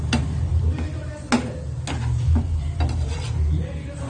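Masala-coated chicken pieces sizzling in a metal pan while a metal spoon stirs them, with sharp clinks and scrapes of the spoon against the pan at irregular moments, the loudest about one and a half seconds in.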